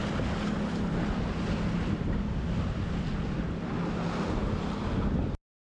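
A small passenger boat's motor running steadily with a low hum, under heavy wind noise on the microphone and water rushing past the hull. It cuts off abruptly near the end, and quieter wind follows.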